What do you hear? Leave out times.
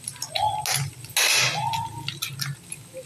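Raw eggs being cracked open by hand over a frying pan: several sharp cracks and taps of eggshell.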